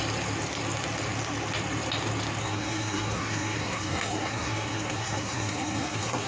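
Onion, tomato and green chilli pieces sizzling steadily in hot oil in a stainless steel pot, being sautéed on a medium flame. A slotted spoon stirs them, clicking lightly against the pot a few times.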